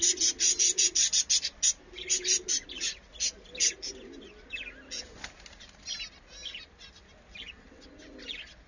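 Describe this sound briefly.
Domestic pigeons cooing over and over, mixed with high chirping from small cage birds.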